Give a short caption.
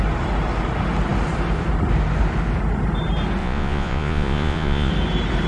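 Rumble of a receding express train's ICF passenger coaches running on the rails at speed, a steady noise heavy in the low end.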